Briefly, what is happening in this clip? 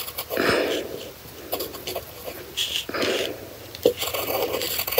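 Pencil lead scratching faintly on paper in short, irregular strokes with brief pauses between them.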